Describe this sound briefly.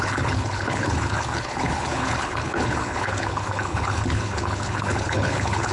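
Thick chicken curry gravy bubbling as it simmers in a kadai, a steady bubbling with scattered small pops. A few light knocks of a ladle against the pan come in as the gravy is stirred.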